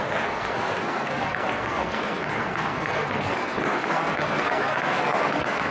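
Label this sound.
audience applause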